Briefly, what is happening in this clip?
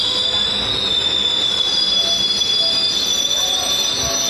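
Indian Railways passenger train's wheels squealing on the rails as the coaches roll slowly along the platform: a steady, high-pitched, wavering squeal of several tones over a low rumble.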